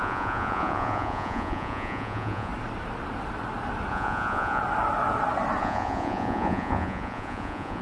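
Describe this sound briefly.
City street traffic: a steady wash of road noise, with cars passing in slow swells.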